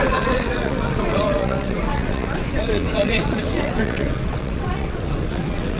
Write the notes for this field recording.
hochbetrieb am feitga nachmittag, gesprächsfetzen, stimmen, schritte, soundmap nrw: social ambiences/ listen to the people - in & outdoor nearfield recordings